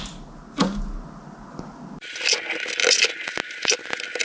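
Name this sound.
tape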